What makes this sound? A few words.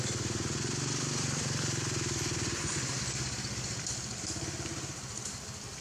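motorcycle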